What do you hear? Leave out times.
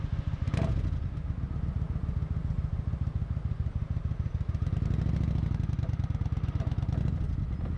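Kawasaki Vulcan 900's V-twin engine running at a steady speed.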